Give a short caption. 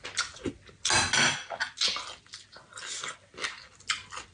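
A person chewing mouthfuls of prawn salad wrapped in fresh greens, with irregular short clicks and smacks from the mouth.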